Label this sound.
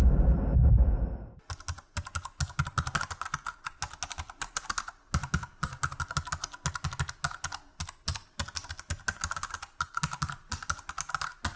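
cricket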